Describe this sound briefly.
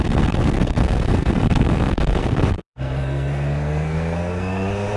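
Triumph Street Triple R's three-cylinder engine accelerating through the gears.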